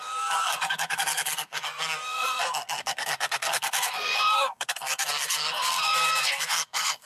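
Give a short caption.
Several domestic geese honking over and over at close range, short calls that bend slightly upward, one after another almost without a break.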